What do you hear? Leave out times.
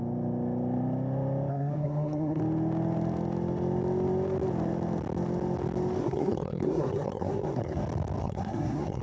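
Chevrolet Camaro ZL1's supercharged 6.2-litre LT4 V8 at full throttle on track, heard from inside the car.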